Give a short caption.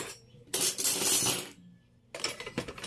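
Metal and plastic kitchen utensils (spatulas, ladles, a potato masher, spoons) clattering and clinking against each other as they are put into a plastic utensil pot, in several spells of rattling with short quiet gaps between.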